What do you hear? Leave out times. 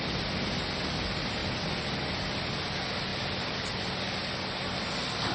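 Steady rushing noise of wind and light rain, heaviest in the low end.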